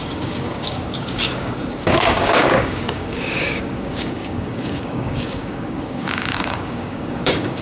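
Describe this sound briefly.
Metal tools clinking and scraping against an oil burner's nozzle assembly as it is pulled and the brass nozzle worked loose with a wrench.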